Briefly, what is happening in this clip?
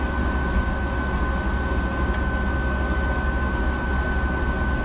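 Double-decker bus at a standstill with its engine idling, heard from inside the upper deck: a steady low rumble with a thin steady whine over it.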